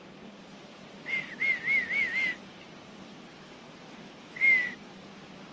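Human whistling: a clear warbling whistle that wavers up and down about four times, then a single short whistle that falls slightly at its end.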